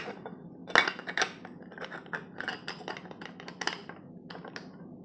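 Abrasive disc being set by hand onto a Black & Decker angle grinder's spindle: a string of light clicks, scrapes and clinks of the disc against the tool's metal parts, the sharpest about a second in and near four seconds.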